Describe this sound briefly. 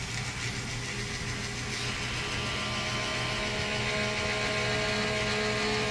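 Motorized HO-scale model railroad turntable running as its bridge rotates: a steady motor and gear hum with a faint whine.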